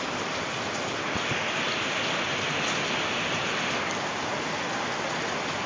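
Steady heavy rain, an even unbroken hiss of downpour.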